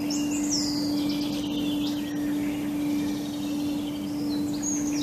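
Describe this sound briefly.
Songbirds singing.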